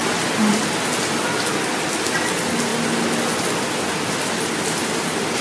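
Steady rain falling on wet paving, an even hiss.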